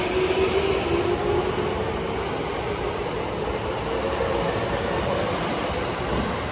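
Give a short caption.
Tokyo Metro 15000 series electric train pulling out of a station and accelerating past, its traction motor whine rising in pitch as it gathers speed, over the rumble of wheels on rails.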